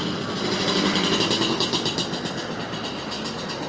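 Handheld camera jostled as it is carried: a rapid, rattling clatter of clicks and rubbing on the microphone, loudest between about one and three seconds in, over steady street noise.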